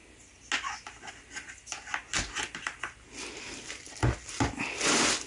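Hard plastic parts of an under-sink shelf unit being handled: scattered light clicks, then two sharp knocks about two thirds of the way in, followed by a brief rustle.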